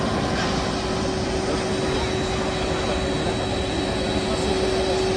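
Jet airliner engines on a landing approach: a steady rush with a held whine over it.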